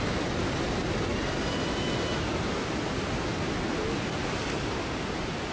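Ocean surf breaking and washing over a rocky shore, a steady, even rush of white-water noise.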